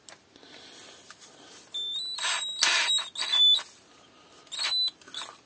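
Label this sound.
cordless drill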